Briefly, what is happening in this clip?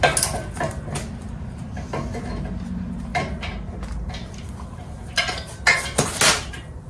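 Steel hand tools clinking and knocking against a tractor's steel frame as a stubborn bolt is worked loose with a ratchet. The metallic clanks come irregularly.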